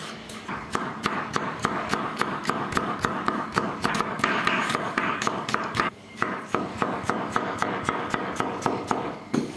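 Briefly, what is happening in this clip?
Chef's knife chopping red onion and garlic on a wooden cutting board: rapid, even knocks of the blade striking the board.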